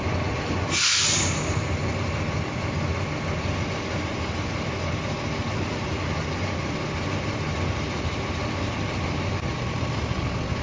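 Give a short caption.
Portable line-boring machine running steadily as it cuts the worn lift-cylinder bore in a Cat 980G loader arm.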